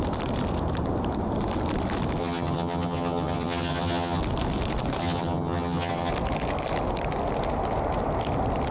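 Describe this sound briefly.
Wind in a heavy snowstorm: a steady low rush with faint scattered ticks.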